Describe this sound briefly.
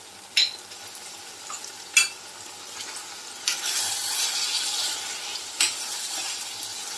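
A metal spoon clinking and scraping against a pan as chicken pieces are stirred, in separate knocks.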